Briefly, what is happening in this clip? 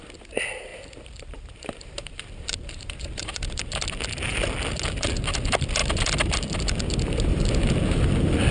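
Mountain bike riding noise through a GoPro's microphone: a low rumble of tyres on a dirt singletrack and wind on the microphone, with the bike's rattles and many small clicks.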